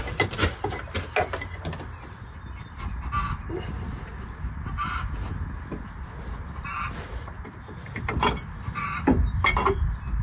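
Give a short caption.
Hammer striking a steel punch driving a pin at a dump truck's hydraulic hoist cylinder.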